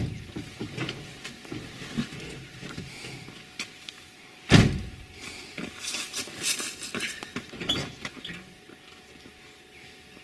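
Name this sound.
thump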